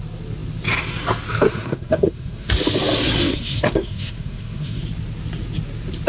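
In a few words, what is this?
marker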